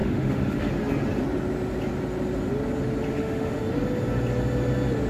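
Steady road and engine rumble inside a moving car's cabin. A faint held tone steps up in pitch a few times and then drops back near the end.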